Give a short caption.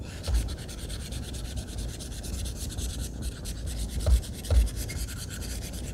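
Straight razor blade being honed back and forth on a wet, slurried Shapton 1000-grit whetstone: a faint, steady stroking rasp of steel on stone as the edge is set.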